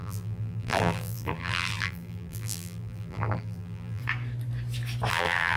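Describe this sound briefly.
Wooden soap loaf mold being taken apart by hand: several sharp knocks of the plywood lid and box against the steel table, with scraping and rubbing as the panels slide off the silicone liner, over a steady low hum.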